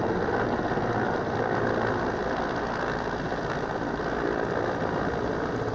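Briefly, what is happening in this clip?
Mi-17 military helicopter landing, its rotor and turbine engines running loud and steady with a low, rhythmic beat of the blades.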